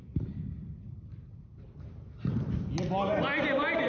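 A dull thump about half a second in, then near three seconds the sharp crack of a cricket bat hitting the ball. Voices start calling out right after the hit.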